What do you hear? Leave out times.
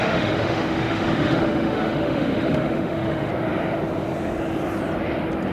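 Aircraft engines running at the airfield: a steady droning hum with a single tone held throughout.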